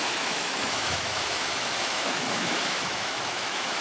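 Water cascading and gushing into a swimming pool from waterslide tube exits and a stone-wall waterfall: a loud, steady rush of splashing water.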